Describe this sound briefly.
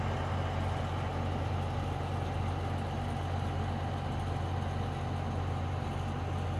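Fire truck engine running steadily at the pump panel, a loud constant low hum with a faint steady whine above it.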